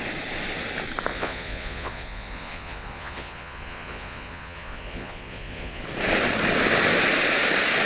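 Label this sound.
firework fountain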